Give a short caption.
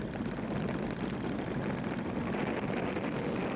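Wind rushing over the microphone of a camera on a moving motorcycle, over the steady hum of its engine.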